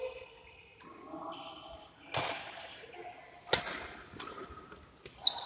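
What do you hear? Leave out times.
Badminton rackets striking a shuttlecock during a doubles rally.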